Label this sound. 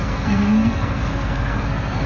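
vehicle engine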